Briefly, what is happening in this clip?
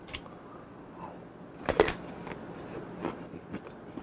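Close-up chewing of a whole raw gizzard shad, bones included, with irregular crisp crunches and clicks.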